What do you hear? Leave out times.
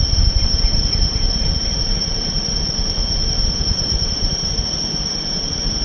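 Outdoor ambience of a steady, high-pitched insect drone held throughout over an uneven low rumble.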